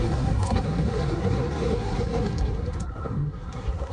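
Cabin noise of a moving car: a steady rumble of road and engine with a faint hum running through it, easing off slightly about three seconds in.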